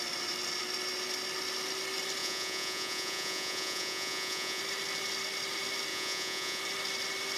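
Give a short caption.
Single-serve bullet-style blender running at full speed, pureeing orange vegetable pieces.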